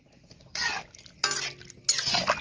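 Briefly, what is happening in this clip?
Metal ladle knocking and scraping against an aluminium wok as boiled taro pieces are stirred in hot water, a string of clanks that ring briefly.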